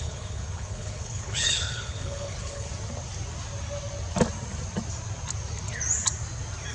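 A single short, harsh animal call about one and a half seconds in, the loudest sound here, over a steady low rumble and a faint steady high whine, with a few sharp clicks and a short squeak later on.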